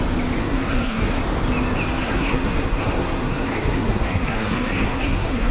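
A bird calling in runs of short, repeated high notes, which the uploader takes for a kestrel. A brief hiss breaks in about two-thirds of the way through.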